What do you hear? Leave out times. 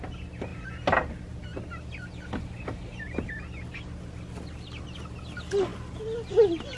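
Young chickens peeping and clucking: thin high peeps throughout.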